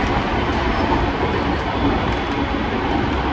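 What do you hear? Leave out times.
Running noise inside a JR East E217 series electric commuter train travelling at speed: a steady rumble of wheels on the rails, heard from inside the passenger car.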